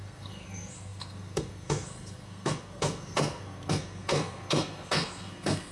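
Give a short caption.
Hammer blows driving a nail into wood.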